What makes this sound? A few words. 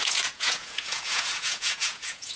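plastic bag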